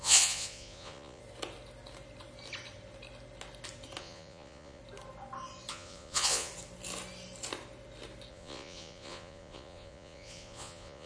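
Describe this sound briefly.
Close-up chewing and biting of a mouthful of rice eaten by hand.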